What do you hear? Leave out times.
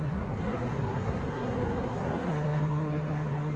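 Busy railway platform ambience: many voices talking and people moving about, with a low steady drone that comes and goes.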